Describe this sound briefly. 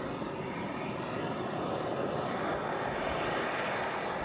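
Model jet's gas turbine engine running on the ground.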